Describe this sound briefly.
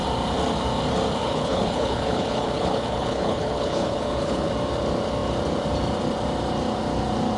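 Automatic polishing machine running steadily: its motor-driven buffing and abrasive wheels spin with a constant hum and whine while a flat metal workpiece is polished against them.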